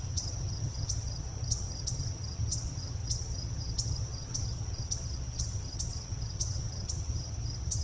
palmyra Cove July 5 2021 4
Recorded with a phone and edited with Adobe Audition.
Palmyra Cove Nature Preserve, Palmyra, NJ, USA
July 2021
birds, field-recording, nature, ambiance, forest, insects, summer